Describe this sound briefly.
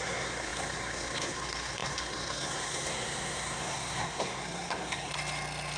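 Palax KS 35 firewood processor running steadily on its small engine while it saws and splits a log.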